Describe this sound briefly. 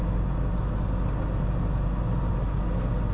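Tractor diesel engine running, heard from inside the closed cab.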